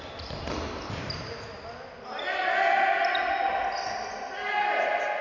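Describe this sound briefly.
Futsal ball being kicked and bouncing on a hard sports-hall floor, with players' shouts and calls, all echoing in the large hall.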